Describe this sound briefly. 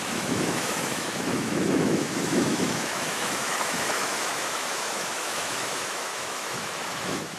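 Strong wind buffeting the microphone over choppy water washing against a marsh bank, in gusts.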